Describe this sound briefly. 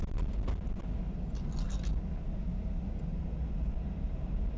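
Loud rumble of a Boeing 737-800's CFM56 engines and landing gear heard inside the cabin during the landing rollout on a wet runway, fading gradually as the aircraft slows.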